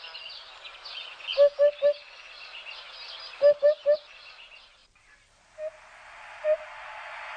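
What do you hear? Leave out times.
Birdsong ambience.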